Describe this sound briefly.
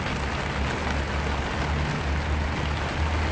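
Rain falling steadily on a black vinyl umbrella, heard from underneath as an even hiss of drops on the canopy.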